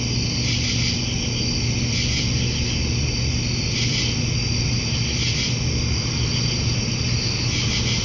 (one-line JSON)
{"title": "Aronow Pl, Mahwah, NJ, USA - Nocturnal Insect Chorus", "date": "2021-08-23 22:59:00", "description": "A chorus consisting of crickets, katydids, and other nocturnal insects. This audio was captured from an open window in a large house. Cars can be heard in the background, as can the hum of an AC fan.\n[Tascam DR-100mkiii w/ Primo EM-272 omni mics]", "latitude": "41.08", "longitude": "-74.13", "altitude": "166", "timezone": "America/New_York"}